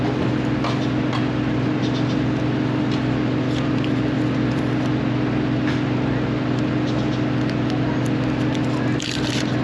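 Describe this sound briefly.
Steady machine hum, with the faint crinkle and small clicks of foil ducting tape being peeled and pressed on by hand.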